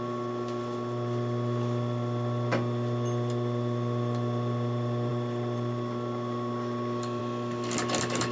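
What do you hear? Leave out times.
Steady electrical hum from an industrial sewing machine's running motor.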